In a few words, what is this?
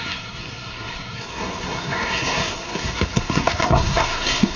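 goat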